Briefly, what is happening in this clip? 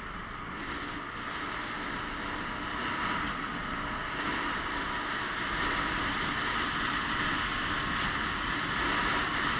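Scooter engine idling while stopped.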